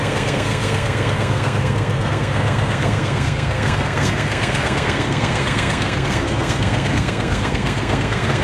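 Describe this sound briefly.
A short-line freight train passing close by.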